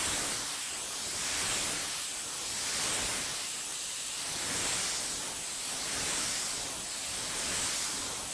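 CNC router spindle spinning at high speed and cutting a panel, heard faintly as a steady hiss. The hiss swells and eases about every second and a half as the bit moves along its path.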